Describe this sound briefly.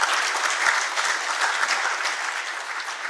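An audience applauding.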